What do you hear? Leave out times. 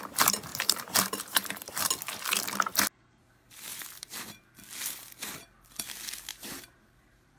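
Hands kneading and squeezing a large glossy slime, making dense wet squelching and popping clicks.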